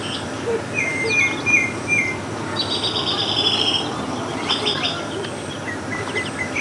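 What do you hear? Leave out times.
Several birds chirping and calling, with quick trills and runs of short high notes.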